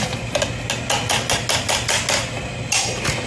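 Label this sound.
coffee tapping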